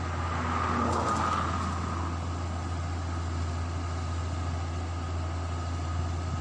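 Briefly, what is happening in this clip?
New Holland tracked combine harvester's diesel engine running steadily as the machine crawls off the road over a paddy-field bund.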